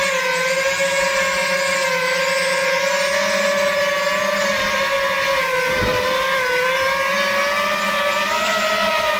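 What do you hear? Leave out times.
FPV racing drone's motors and propellers whining steadily, the pitch dipping and rising slightly with the throttle.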